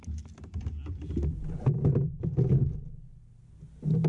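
Clicks, knocks and dull thumps of a bass being landed and handled aboard a plastic pedal kayak, with a quieter lull a little past halfway and more thumping near the end.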